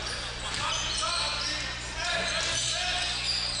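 A basketball dribbled on a hardwood court, under the chatter of a crowd in the gym.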